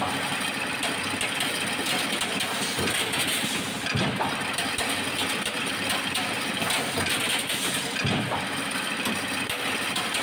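Chain link mesh making machine running, with a dense, steady clatter of many small metallic knocks over the drive's noise. A heavier low thump comes twice, about four seconds apart.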